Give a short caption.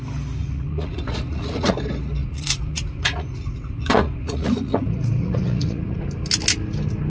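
Split wooden kindling sticks knocking and clattering as they are laid one by one into a stone hearth: a scatter of light clicks and knocks.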